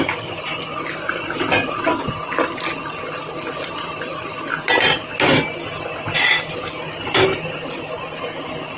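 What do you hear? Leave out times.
Cooking utensils knocking and scraping against a stainless steel pan of simmering fish broth: scattered clinks.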